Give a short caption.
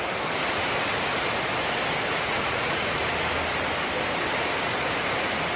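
Loud, steady rushing noise with no distinct strikes or voices in it.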